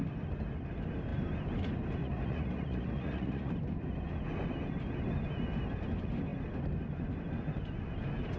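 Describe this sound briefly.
Tobu Isesaki Line electric train running along the track, heard from the front car: a steady rumble of wheels on rails with a faint high whine over it and a few light clicks.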